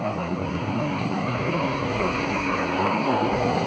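Steady rushing noise of wind on the microphone, with a faint low steady hum underneath.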